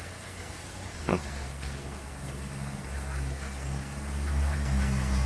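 A low, steady hum with a few even pitches, growing steadily louder.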